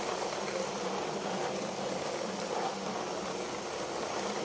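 Plastic toy trucks' wheels rolling over wet, rough concrete: a steady gritty rattle and rumble that goes on without a break.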